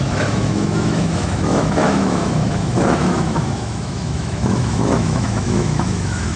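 A column of touring motorcycles and trikes riding past together, many engines running at once in a steady low rumble with a few brief swells.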